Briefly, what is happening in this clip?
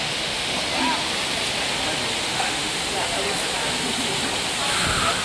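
Indistinct chatter of many people over a steady rush of water from a plaza fountain.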